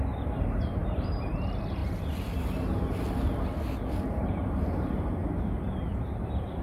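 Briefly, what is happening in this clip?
Jet engines of an Airbus A350 on final approach with gear down.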